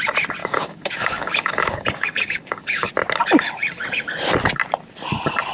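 A baitcasting reel is cranked while fighting a hooked fish. Irregular splashes and clicks come from the water and the tackle.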